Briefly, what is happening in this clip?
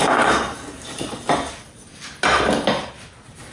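Loose wooden panel pieces being taken out and stacked, knocking and sliding against one another: irregular clacks and scrapes with short pauses between them.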